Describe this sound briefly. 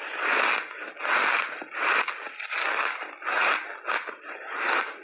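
A person biting into and chewing big chunks of crunchy refrozen ice held close to the mouth.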